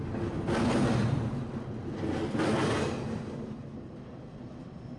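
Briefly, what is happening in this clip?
Double-stack intermodal freight train's well cars rolling past.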